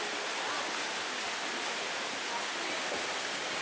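Steady rushing wash of water splashing from several swimmers racing freestyle in a pool.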